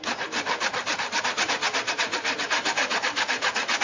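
Horseradish root being rubbed quickly up and down a stainless steel box grater, a scraping rasp in an even rhythm of about seven strokes a second.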